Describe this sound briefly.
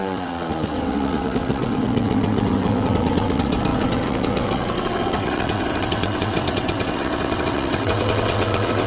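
Yamaha YZ125 two-stroke single-cylinder engine running on the stand through an FMF spark-arrested silencer.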